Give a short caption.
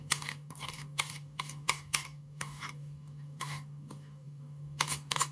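A spatula scraping and tapping against a bowl as chocolate cake batter is scraped out into another bowl of batter.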